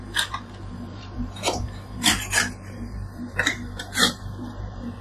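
Metal spatula scraping across a steel ice-roll cold plate, lifting a frozen Pocari Sweat layer that breaks into brittle flakes instead of rolling. Several short scrapes and taps at uneven intervals, over a steady low hum.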